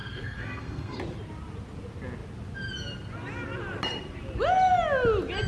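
A pink youth softball bat strikes a pitched softball once about three and a half seconds in, a single sharp metallic crack. A voice calls out right after with a long falling pitch, and faint distant voices come and go throughout.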